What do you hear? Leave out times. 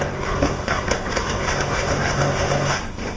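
Sewing machine running a straight stitch through thick folded webbing, a rapid steady run of needle strokes: the first line of a bar tack.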